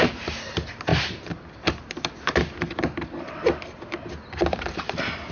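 Hands working EVA foam traction turf in under a jet ski's plastic trim panel: irregular taps and clicks from the plastic, with a few short rubbing scrapes of foam against plastic.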